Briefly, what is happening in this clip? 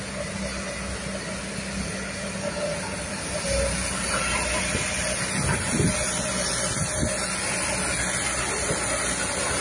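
Kobelco hydraulic excavator's diesel engine running steadily as the machine tracks and swings.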